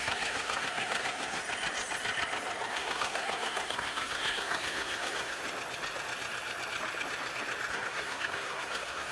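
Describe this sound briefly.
ALCO WDM3D diesel locomotive working hard as it pulls a passenger train away, with a high whine that rises slowly in pitch as it gathers speed.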